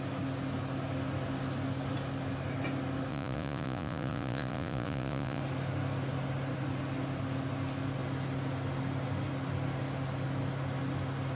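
Steady low hum of a kitchen motor, with a few light clicks and taps as pieces of beef are laid into a wok of water.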